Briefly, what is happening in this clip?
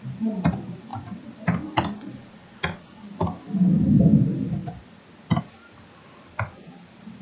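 Computer mouse clicking: a dozen or so sharp single clicks at uneven intervals while writing with an on-screen pen tool.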